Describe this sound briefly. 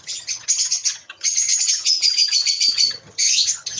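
Small cage birds chirping.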